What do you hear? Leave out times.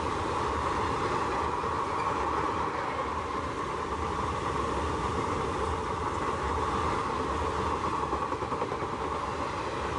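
Passenger train headed by two diesel locomotives passing at speed.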